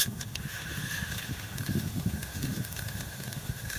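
Spinning reel being cranked steadily, its gears giving an even whir that stops near the end, after a couple of sharp clicks at the start. A low rumble runs underneath.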